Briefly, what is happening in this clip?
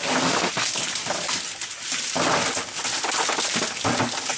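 Curved sickle blade cutting through fibrous green nettle stalks.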